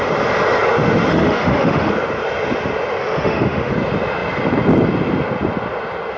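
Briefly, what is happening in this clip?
Freight train of tank wagons hauled by electric locomotives rolling past on a curved line, a steady rumbling of wheels on rails.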